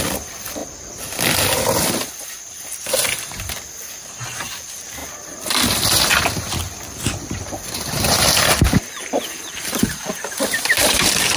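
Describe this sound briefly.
Chickens clucking and moving about.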